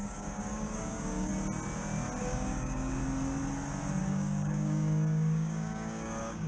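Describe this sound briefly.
BMW E36 323i touring car's straight-six engine heard from inside the cabin, running hard at racing pace and revving up through the gears.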